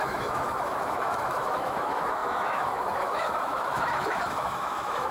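Dense, steady clucking chorus of a large flock of laying hens, with a few louder individual calls standing out about halfway through.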